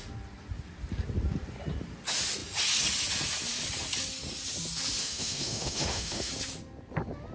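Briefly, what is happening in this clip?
Compressed-air shoe-cleaner gun blasting dirt off golf shoes.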